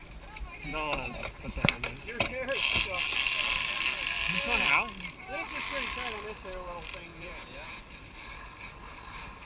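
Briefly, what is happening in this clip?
Boat at sea: water washing against the hull, with faint voices now and then.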